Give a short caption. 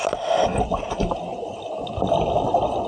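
Scuba diver breathing through a regulator underwater: repeated hissing and bubbling breaths over a steady rush of water, heard muffled through the camera's housing.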